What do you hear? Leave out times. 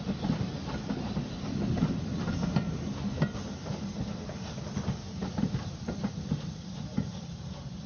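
Passenger coaches of a steam-hauled train rolling past, wheels clicking and clattering over the rails, with the locomotive's steam working ahead.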